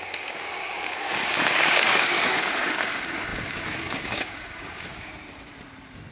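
Electricross electric dirt bike passing by on a trail: a rush of noise that builds to its loudest about two seconds in and fades away over the next few seconds, with no engine note.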